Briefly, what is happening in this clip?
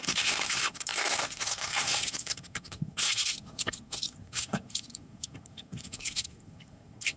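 A plastic bag of Lego pieces is torn open and crinkled.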